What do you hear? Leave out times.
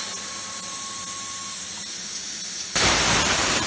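CNC plasma cutter's torch cutting metal: a loud, steady hiss with crackle. It switches abruptly several times between quieter and much louder stretches. A thin steady whistle sounds in two of the quieter stretches.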